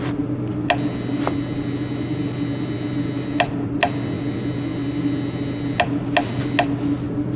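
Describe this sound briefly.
Foley for a small mechanical character's movements: about fifteen sharp clicks and ticks, irregularly spaced, over a steady low electrical hum with a faint high hiss that cuts out a few times.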